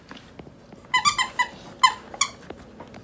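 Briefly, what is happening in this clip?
Squeaker in a plush toy squirrel squeezed by hand, giving short, high squeaks in quick runs.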